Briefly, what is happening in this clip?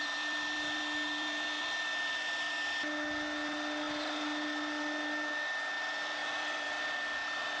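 APEX AP2030 CNC router spindle running while its bit cuts and engraves an MDF board: a loud, steady whine over a hiss of cutting.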